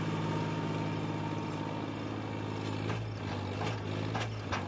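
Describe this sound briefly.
Diesel engine of a John Deere tractor running under load as it pulls a trailer heaped with soil up a dirt slope.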